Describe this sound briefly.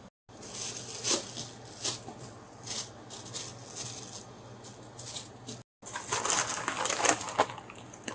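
A clear plastic food bag holding raw onion rings and flour crinkling as it is handled.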